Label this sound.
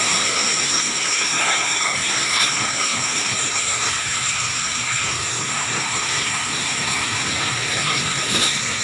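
ambient noise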